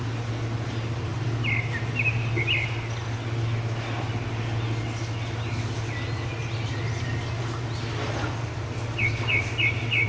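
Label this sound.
bird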